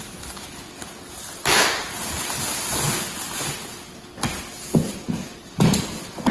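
Bubble wrap and plastic packaging being cut and pulled off a suitcase, rustling, with one sharp loud knock a little under one and a half seconds in and four smaller sharp knocks near the end.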